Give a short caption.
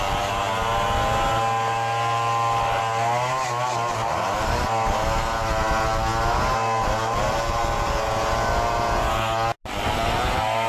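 Two Stihl chainsaws running at high revs together, ripping a timber beam lengthwise into boards, their engine pitches wavering against each other under load.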